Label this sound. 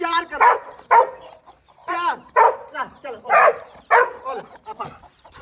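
dog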